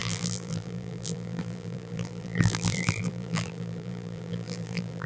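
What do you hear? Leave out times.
Newly hatching chicks.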